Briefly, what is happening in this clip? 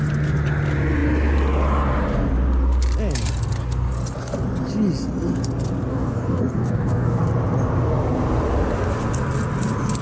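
Road traffic on the bridge: cars and trucks passing one after another, each swelling and fading over a steady low rumble. Occasional short clicks and rattles of close handling.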